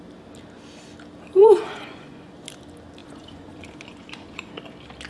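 Close-miked chewing and wet mouth clicks of a person eating a mouthful of pasta. About one and a half seconds in there is one short, loud vocal "mm".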